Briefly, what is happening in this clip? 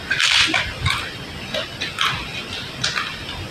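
Fried papad crunching as it is broken and bitten, with chewing in between, close to the microphone.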